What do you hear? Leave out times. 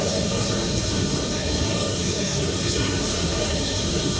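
Omnitech Selexx Mate CNC router running: a steady mechanical drone from the spindle head and machine, with several held whining tones and no change in speed or load.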